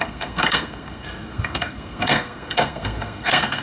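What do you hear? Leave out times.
A dresser's hanging drawer pull clacking against the wooden drawer as a baby's hand lifts and drops it: a string of irregular clicks and knocks.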